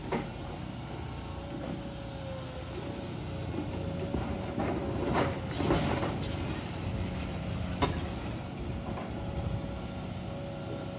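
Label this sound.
excavator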